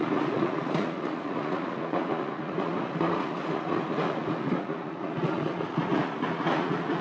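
A large fire burning through a gas station building: a steady, dense noise with about half a dozen sharp pops and cracks scattered through it.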